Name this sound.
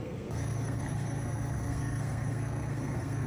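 ATV engine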